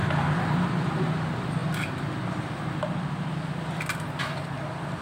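Drone of a motor vehicle passing by, slowly fading away, with a few faint light clicks of small metal engine parts being handled.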